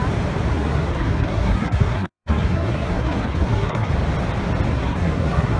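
Horseshoe Falls at Niagara: the steady roar of a huge volume of water going over the brink, deep and even, with no pitched sound in it. About two and a half seconds in, the sound cuts out completely for a split second, then comes straight back.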